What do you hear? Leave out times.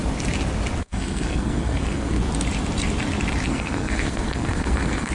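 Prairie dogs eating fresh grass: faint, irregular crisp crunches and clicks of chewing and nibbling.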